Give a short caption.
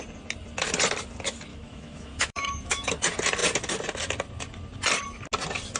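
Cooked snail shells clattering and clinking against a metal ladle and aluminium pot as they are scooped out and dropped into a plastic colander: many irregular sharp clicks.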